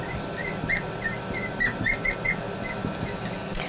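Felt-tip marker squeaking on a glass board as words are written, a string of short high squeaks in the first half, faint.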